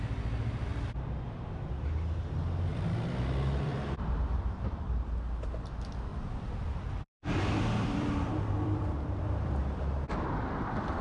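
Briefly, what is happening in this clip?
Street traffic noise: cars and vans passing on a city street, with a heavy low rumble, heard in short clips that cut abruptly.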